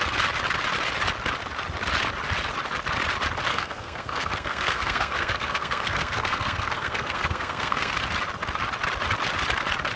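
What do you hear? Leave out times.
Motorcycle on the move, heard from an onboard camera: a steady rush of engine and wind noise with a low, buffeting rumble.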